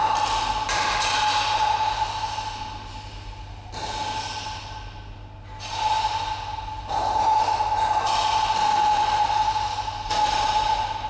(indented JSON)
{
  "title": "Rijeka, Riteh.uniri, DIN, Cofffe Reverb Room",
  "date": "2011-05-24 20:18:00",
  "latitude": "45.34",
  "longitude": "14.43",
  "altitude": "77",
  "timezone": "CET"
}